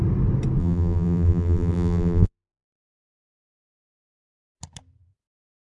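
Steady low road and engine rumble heard from inside a moving car, cutting off abruptly about two seconds in. After a stretch of silence, two quick mouse-style clicks come close together near the end.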